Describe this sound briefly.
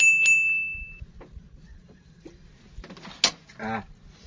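Scattered light clicks and knocks over a faint low steady hum.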